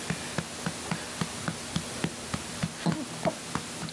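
Hand patting an infant's back over his clothing, steady and even at about three to four pats a second, to bring up a burp in the seated burping position. A brief small vocal sound comes about three seconds in.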